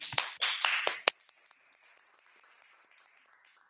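A short burst of hand clapping, about half a dozen sharp claps within a second, as a presentation is closed. Faint room hiss follows.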